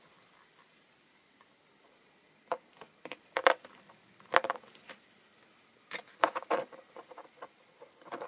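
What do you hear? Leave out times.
Small metal pin badges clicking and clinking against each other and the surface as they are handled.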